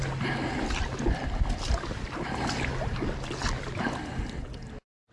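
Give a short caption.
Kayak paddle strokes on calm lake water: irregular splashing and dripping as the blades enter and leave the water, over a steady low hum.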